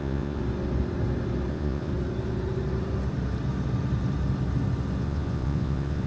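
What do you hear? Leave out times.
A low steady hum.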